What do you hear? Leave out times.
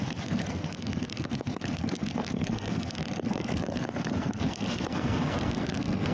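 Steady rumble and dense crackling rattle of a wooden sea kayak rolling on wheels over road pavement behind a bicycle, picked up through the hull by a camera mounted on the kayak.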